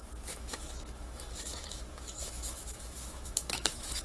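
Trading-card foil pack and cards being handled by hand: soft rustling and rubbing, with short sharp crinkles about half a second in and again near the end, over a steady low hum.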